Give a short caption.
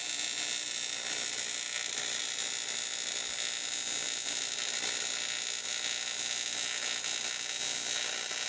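TIG welding arc burning steadily with a dense buzzing hiss while a gas cap is welded.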